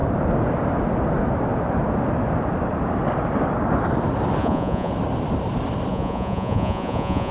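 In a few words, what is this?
wind and surf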